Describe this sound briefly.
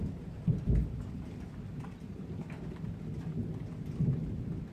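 Thunder.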